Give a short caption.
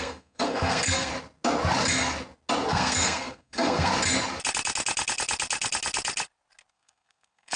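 Honda HS35 snowblower engine being pull-started with the recoil starter.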